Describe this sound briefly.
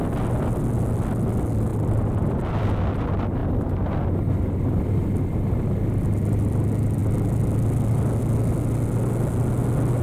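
Bajaj Pulsar NS160 motorcycle engine running steadily while the bike is under way, its low hum shifting a little in pitch as the speed changes, with wind noise rushing over the phone's microphone.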